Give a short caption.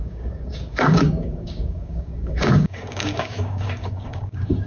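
Thick slime being pressed and squished by hand, making wet squelching and popping sounds.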